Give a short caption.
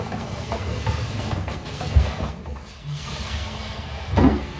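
Bumps and knocks of a hooded salon hair dryer on its stand being moved into place.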